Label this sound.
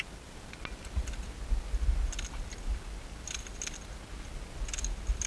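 clicks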